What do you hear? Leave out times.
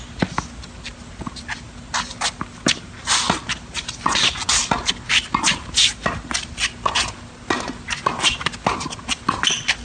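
Tennis balls volleyed back and forth at the net.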